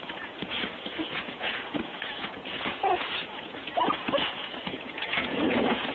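American Staffordshire Terrier puppies making faint short squeaks and whines, with scattered light clicks and scuffles.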